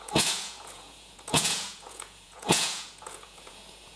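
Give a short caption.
A Polaris PIR 2481K steam iron firing steam shots through its ceramic soleplate.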